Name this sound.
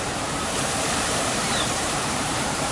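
rain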